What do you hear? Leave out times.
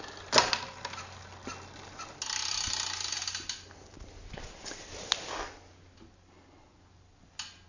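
Bicycle drivetrain worked by hand: chain and crank clicking and rattling as the chain is moved onto the large chainring.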